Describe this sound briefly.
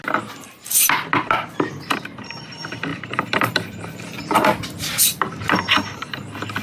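Steel bar clamps clinking and clicking as they are set and tightened, with pine boards knocking on the workbench, in irregular sharp knocks and a couple of brief denser clatters.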